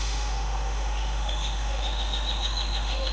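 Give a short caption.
Outdoor wildlife-cam ambience over a steady low hum.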